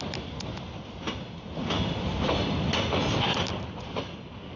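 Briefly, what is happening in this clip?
Empty railway flatcars of a freight train rolling past, their wheels clattering over rail joints in irregular clicks and knocks over a steady rumble.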